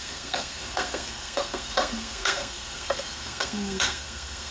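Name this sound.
spatula on wok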